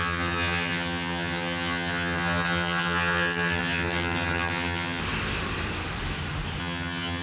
Zuoying, Kaohsiung - Environmental Noise
In the park, Rode NT4+Zoom H4n
左營區 (Zuoying), 高雄市 (Kaohsiung City), 中華民國, 3 March 2012